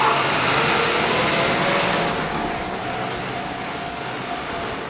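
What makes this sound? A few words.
railway crossing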